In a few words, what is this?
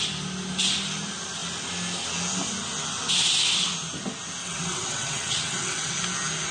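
motor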